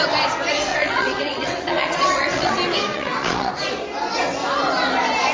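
Indistinct chatter of many overlapping voices in a large indoor hall, steady throughout.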